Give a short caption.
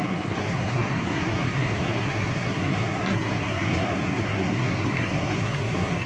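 Steady rushing of a gas stove burner heating a wok of simmering coconut-milk stew. A few short metallic clinks of cookware cut through it.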